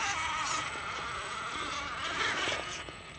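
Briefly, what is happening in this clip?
Axial Wraith RC rock crawler's electric motor and geared drivetrain whining as it crawls over rock, the pitch rising and falling with the throttle and the whine stopping suddenly and starting again several times.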